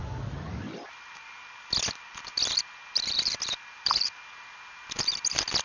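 Mascara tube and wand being handled close to the microphone: short high, scratchy squeaks in clusters, starting about two seconds in.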